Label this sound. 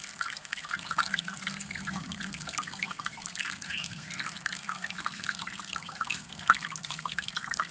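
plover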